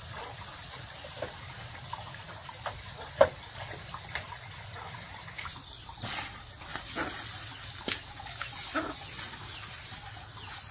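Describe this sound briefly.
Insects trilling in a high steady band.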